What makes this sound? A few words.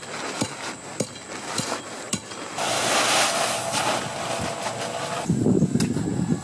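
gravel pouring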